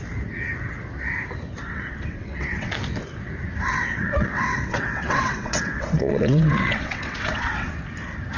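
Crows cawing over and over, faint, with a few soft clicks and a brief voice about six and a half seconds in.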